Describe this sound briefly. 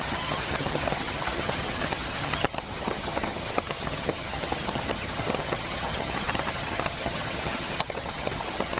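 Steady rain falling on palm fronds, leaf litter and puddles.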